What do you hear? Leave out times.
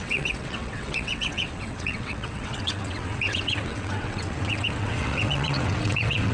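Ducklings peeping in short, high, repeated calls, with small splashes and dabbling as they paddle in water in a metal basin. A low steady hum runs underneath.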